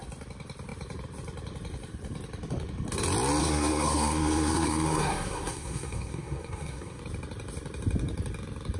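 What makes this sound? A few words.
pole saw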